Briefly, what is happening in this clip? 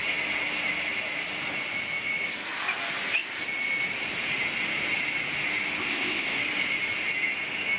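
Machinery of an automated timber sawing and branding line running steadily, saws and conveyors going together.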